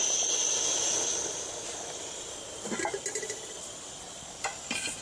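Light clinks and knocks of steel cookware, a pot and its lid, in a scatter from about three seconds in, some with a short metallic ring. Before them a soft rushing hiss fades out over the first two seconds, and crickets chirp steadily throughout.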